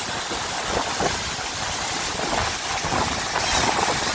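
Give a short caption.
Choppy sea waves splashing and breaking against shoreline rocks, with wind buffeting the microphone as a low rumble.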